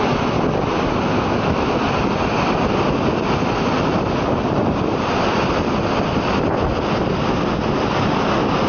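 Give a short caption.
Waterfall pouring over rock into a plunge pool: a loud, steady rush of falling water.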